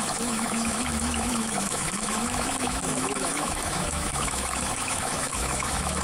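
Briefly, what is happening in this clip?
Shallow water trickling down a narrow rock channel and spilling into a pool: a steady, faint babble with fine small splashes.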